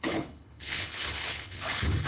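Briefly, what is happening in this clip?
Cups, an enamel teapot and small pots clinking and knocking on a wooden cupboard counter as they are picked up and set back in place: several separate clatters.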